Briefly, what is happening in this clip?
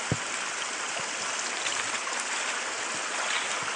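Shallow river running over stones, a steady even rush of water.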